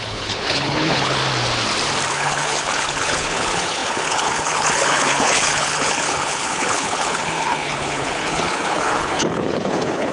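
Strong wind buffeting the microphone and water rushing along the hull of a small sailboat, the Chrysler 22, heeling under storm jib and reefed main in strong wind; a faint low drone comes and goes underneath.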